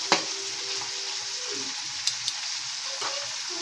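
Cubes of pork belly and potato sizzling as they fry in hot oil in a pan, a steady hiss with a few sharp clicks, the loudest about a third of a second in.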